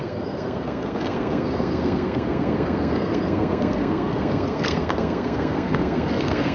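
Water rushing steadily at a river dam, a continuous even roar that grows slightly louder, with faint short high chirps recurring every second or so.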